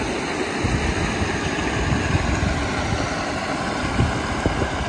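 River water rushing over a small limestone-ledge waterfall in a shallow stream: a steady, even rush with an uneven low rumble underneath.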